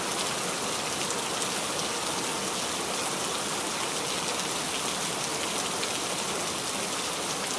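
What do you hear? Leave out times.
Steady heavy rain falling on a corrugated sheet roof and bare earth, with water streaming off the roof's edge.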